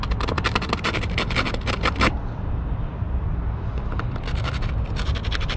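Spark plug scrubbed back and forth against a sandpaper disc by hand to clean it: fast runs of scratching strokes, stopping a little over two seconds in and starting again about four seconds in.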